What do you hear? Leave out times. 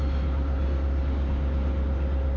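A moving train running steadily: a deep, even rumble with a thin steady whine above it.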